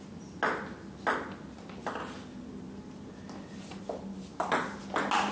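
Table tennis ball clicking off the paddles and the table during a rally. There are three spaced taps in the first two seconds, then a quicker run of hits near the end.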